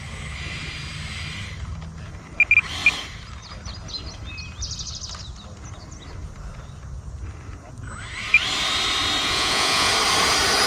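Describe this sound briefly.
The 12-blade 80mm electric ducted fan of a Freewing Avanti RC jet spooling up on the runway.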